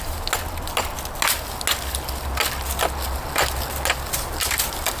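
Winkler hand axe chopping small twigs off a dead pine branch: about a dozen sharp cracks of the blade striking dry wood, roughly two a second at uneven spacing. The axe goes through the twigs easily.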